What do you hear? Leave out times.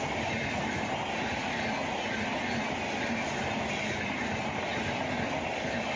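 Passenger coaches of an express train running past at speed on a curve: a loud, steady rush of wheels on rail.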